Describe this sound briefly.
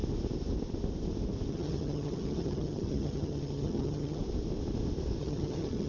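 Steady wind rush on a car's hood-mounted action camera at freeway speed: a low, even roar that does not change.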